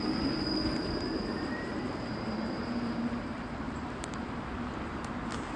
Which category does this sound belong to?
Sound effects > Vehicles